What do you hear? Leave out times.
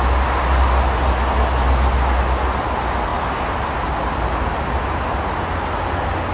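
Steady hiss of rain.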